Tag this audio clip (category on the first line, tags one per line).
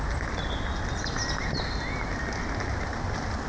Soundscapes > Nature
artistic-intervention
Dendrophone
raspberry-pi
weather-data
modified-soundscape
soundscape
phenological-recording
sound-installation
natural-soundscape